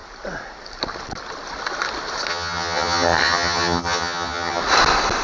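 Rustling and knocking of trash being picked out from among rocks and tree roots by a gloved hand, over running creek water. The noise builds from about half a second in, with louder rustles twice.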